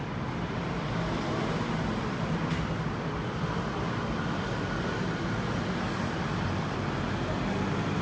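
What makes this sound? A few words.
traffic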